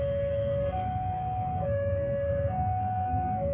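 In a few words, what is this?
crossing alarm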